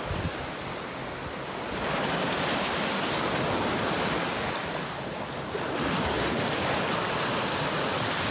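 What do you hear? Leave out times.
Small waves breaking and washing up on a sandy beach.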